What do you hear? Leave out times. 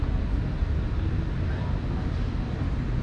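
Exhibition-hall ambience: a steady low rumble with faint crowd chatter.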